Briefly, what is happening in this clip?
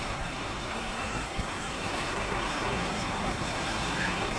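Steady traffic noise from a slow queue of motorcycles and dump trucks, their engines idling and running at low speed close by.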